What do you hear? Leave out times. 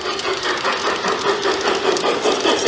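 G-scale model steam locomotive chuffing in a steady rapid rhythm as it runs past with its freight cars.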